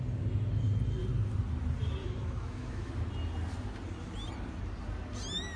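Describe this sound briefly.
Two-week-old kittens mewing.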